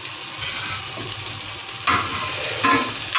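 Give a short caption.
Spiced scrambled egg sizzling in a hot pan while a metal spoon stirs and scrapes through it.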